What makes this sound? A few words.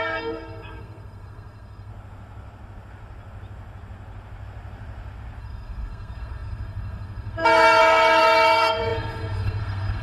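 diesel train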